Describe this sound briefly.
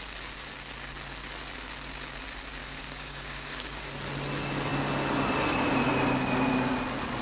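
Street traffic.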